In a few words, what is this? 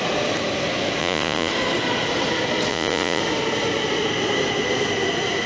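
metro train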